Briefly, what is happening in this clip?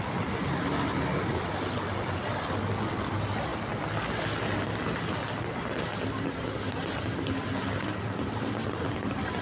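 Heavy rain falling steadily onto flooded pavement and standing water, a dense hiss of drops striking the water's surface.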